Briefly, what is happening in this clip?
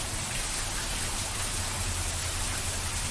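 Steady rain falling, a dense even patter of drops with no thunder.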